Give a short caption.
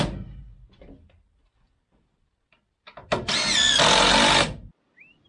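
Cordless drill running under load as it drives screws into a timber brace.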